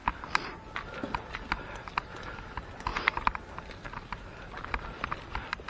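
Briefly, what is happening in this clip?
Footsteps on a rocky, muddy hillside path: a run of irregular scuffs and clicks of shoes on stone and grit.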